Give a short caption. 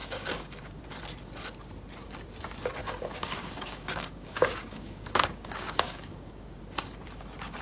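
Paper rustling and crinkling in short, irregular bursts with occasional sharper taps, as hands leaf through the pages of a handmade junk journal and shuffle loose paper pieces.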